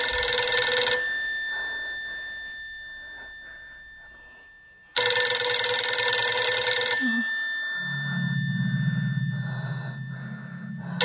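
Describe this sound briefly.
Smartphone ringtone for an incoming call.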